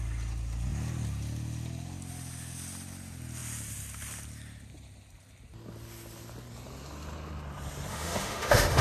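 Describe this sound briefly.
Hyundai SUV's engine running and revving as it drives across a rough field, its pitch rising and falling with the throttle several times.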